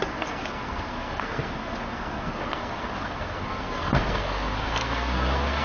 Berlin: Vermessungspunkt Friedelstraße / Maybachufer - Klangvermessung Kreuzkölln ::: 06.09.2010 ::: 00:47